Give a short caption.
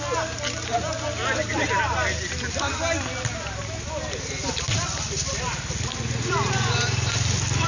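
Players shouting and calling to each other during a casual outdoor volleyball game, with the sharp slap of the volleyball being struck a few times.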